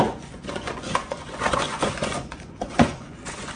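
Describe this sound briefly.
Hands unpacking a Quad Lock car mount from its box: irregular sharp clicks and knocks of the parts and packaging, with stretches of rustling in between.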